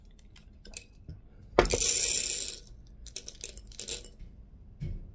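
Lead shot pellets from a shotgun cartridge pouring into a rubber dish in one dense rattle lasting about a second, after a few light clicks as the cartridge is worked open. The pellets then rattle and click more lightly as they are stirred and spread with a tool.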